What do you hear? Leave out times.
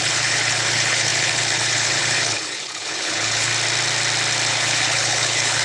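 Electric sewing machine stitching fast and steadily during free-motion embroidery on hooped fabric.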